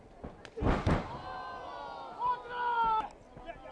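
A heavy double thud on a wrestling ring about a second in: a wrestler's body or feet slamming onto the mat. Shouting voices follow near the end.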